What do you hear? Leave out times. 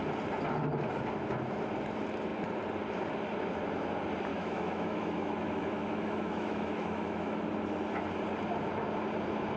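Liebherr R 944 C crawler excavator demolishing a brick building.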